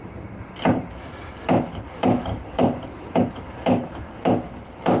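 A freshly oiled pivot part at the rear of a BMW R1150GS being worked back and forth by hand to work the oil in, giving eight sharp clicks, about two a second.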